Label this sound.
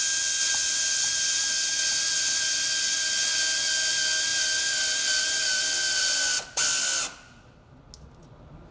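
cordless ratchet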